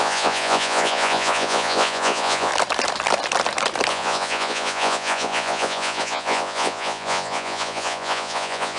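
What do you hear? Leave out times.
A large crowd applauding.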